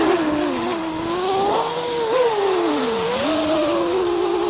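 EMAX Hawk 5 freestyle FPV quadcopter's motors and propellers whining, the pitch sliding up and down with the throttle, dropping low about three seconds in and rising again.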